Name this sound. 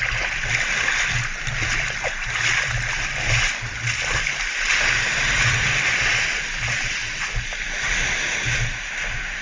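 surf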